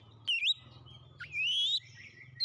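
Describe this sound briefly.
Oriental magpie-robin singing: loud, varied phrases of whistles and chirps, some ending in sharp downward-swooping notes, broken by short pauses.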